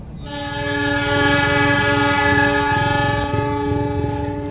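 Diesel locomotive's air horn sounding one long, chord-like blast as the train approaches. It starts about half a second in and fades out near the end.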